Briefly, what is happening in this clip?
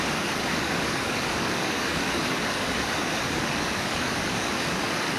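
River water rushing steadily, an even hiss with no distinct splashes or other events.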